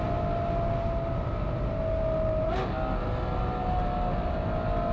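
Ferrari 812 GTS's 6.5-litre V12 through a Novitec exhaust running at high motorway speed as the car slows, its note drifting gently down. About halfway through there is a short crack with a gear change, and the note then steps up a little. Wind and road noise lie under it.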